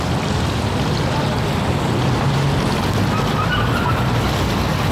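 Plaza fountain water running steadily, with a low rumble underneath.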